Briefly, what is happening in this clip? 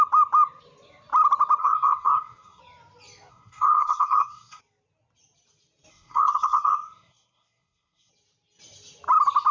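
Zebra dove (perkutut) calling loudly: a long run of rapid, rolling coo notes.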